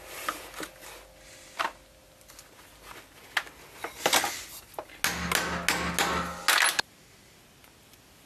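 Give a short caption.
Hammer blows on a multi-prong stitching chisel (pricking iron), punching stitch holes through leather, in quick groups of a few sharp strikes with pauses between.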